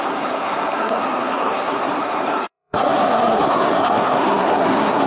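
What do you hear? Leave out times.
Diesel engine of a class 43 InterCity 125 power car running steadily.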